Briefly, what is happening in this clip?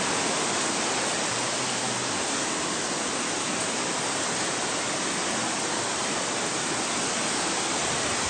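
Steady rushing of the Muko River in flood, a broad continuous roar of fast, churning floodwater.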